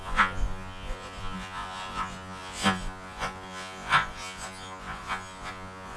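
Scattered light clicks and knocks of a Lagun table mount's metal swivel platform being handled on its post, the loudest about two and a half seconds in.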